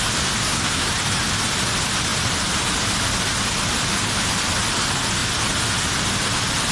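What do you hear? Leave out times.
Waterfall and shallow rapids rushing over a rock shelf: a steady, unbroken noise of falling and running water.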